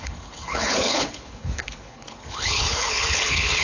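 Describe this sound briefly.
RC crawler's electric motor and gear drive whining in three throttle bursts: two short ones.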